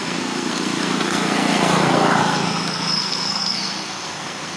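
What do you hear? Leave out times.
A motor vehicle passes.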